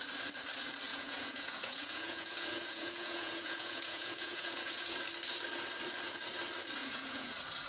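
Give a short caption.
Electric countertop blender grinding a dry mix of almonds, carob and laying-hen feed.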